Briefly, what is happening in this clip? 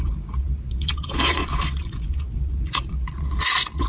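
A man eating close to the microphone: irregular wet chewing, lip-smacking and mouth clicks.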